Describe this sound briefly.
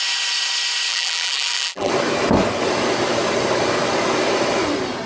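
Aerosol spray can of primer hissing in long steady bursts.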